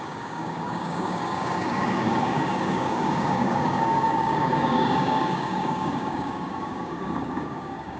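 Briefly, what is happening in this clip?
Alstom Citadis low-floor tram passing: its electric traction drive whines steadily near one pitch, shifting slightly, over the rumble of steel wheels on rails.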